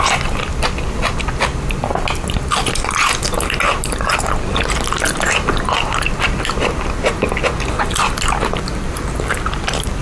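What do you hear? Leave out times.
Mouth sounds of someone biting into and chewing slabs of peeled aloe vera gel: a steady run of irregular sharp clicks and crunches.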